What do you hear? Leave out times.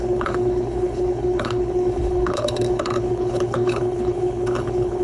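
Electric mixer motor running with a steady hum.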